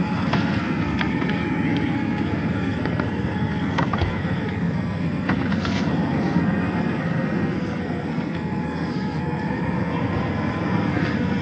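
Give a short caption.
Electric drive whine from a Traxxas TRX-4 1/10-scale crawler's stock motor and gearbox as it crawls over brush and fallen branches, with a few sharp cracks as sticks snap or knock under the tyres.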